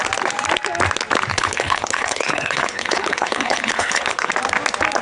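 A small group of people clapping hands, fast and uneven, with shouting and cheering voices mixed in.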